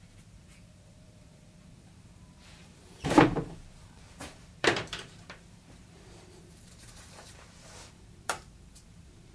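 A few knocks and clunks in a small, quiet room, like hard objects being set down or a cupboard closing. The loudest comes about three seconds in, a second about four and a half seconds in with a few small rattles after it, and a short, sharp knock near the end.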